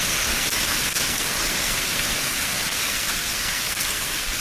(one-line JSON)
{"title": "Patmos, Vagia, Griechenland - Schilf im Wind", "date": "2003-05-11 14:41:00", "description": "Das Schilf wurde ende 2016 zerstört.\nMai 2003", "latitude": "37.35", "longitude": "26.57", "altitude": "3", "timezone": "Europe/Athens"}